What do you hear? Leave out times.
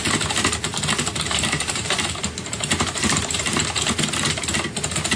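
Fast typing on a CM Storm Quickfire Rapid mechanical keyboard with Cherry MX Blue switches and PBT keycaps, each key fitted with a 1.5 mm rubber O-ring.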